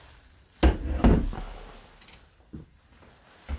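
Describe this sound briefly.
Wooden closet door being handled: soft rustling and creaking as it opens.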